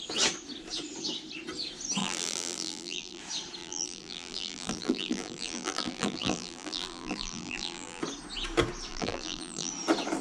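Small birds chirping and singing in the background, with a few faint knocks and rustles as filter sponges are pushed into a glass sump box packed with bio balls.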